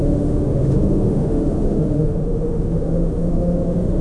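Bus engine running at low road speed: a steady low drone with a faint pitch that rises slightly about a second in.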